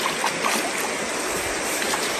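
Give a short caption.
A creek running high and fast after heavy rain: a steady rush of water over rocks.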